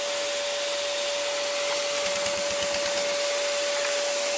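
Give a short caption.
Homemade two-stroke compressed-air engine running, a steady high whine over a loud hiss of escaping air.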